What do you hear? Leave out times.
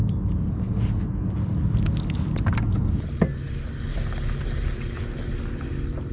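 A spinning reel being handled on a boat: a few light clicks.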